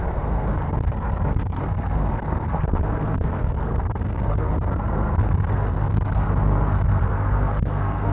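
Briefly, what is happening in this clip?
Steady engine and road rumble heard from inside a car's cabin while it cruises on a highway.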